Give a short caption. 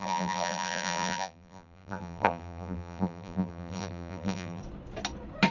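Hacksaw blade sawing back and forth through a plastic CDI box potted with sand and glass, in long rasping stretches with a steady ringing tone, the blade barely cutting.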